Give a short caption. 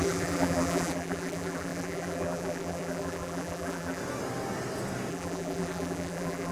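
Shop room sound: a steady low mechanical hum under indistinct background voices.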